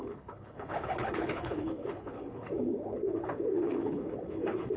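Domestic pigeons cooing continuously, with a few light clicks and scrapes from a small spoon stirring flour-and-water paste in a plastic cup.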